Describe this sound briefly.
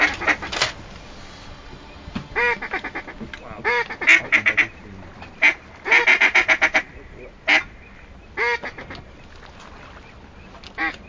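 Duck call blown as teal calling: quick strings of short, high-pitched quacks, broken by short pauses.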